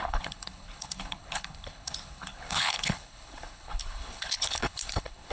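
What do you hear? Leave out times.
Irregular light clicks and small clinks.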